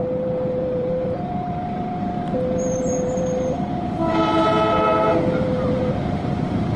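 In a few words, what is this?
train horn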